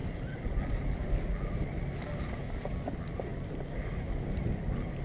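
Steady low rumble of wind buffeting the microphone, mixed with boat and water noise on choppy sea.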